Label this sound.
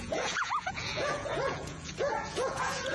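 dog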